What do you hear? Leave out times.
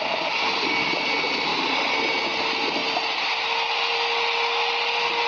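Corded electric drill with a mixing rod running steadily at a constant speed, churning wet render in a plastic bucket.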